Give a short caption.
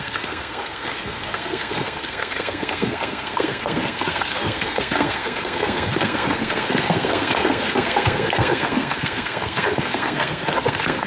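Pack horses wading across a shallow rocky stream, their legs splashing through the water over the rush of the current.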